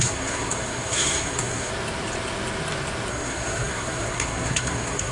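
The Mappin and Webb carriage clock's movement ticking quietly, with a short knock of handling on the brass case right at the start and a few faint clicks of the screwdriver later.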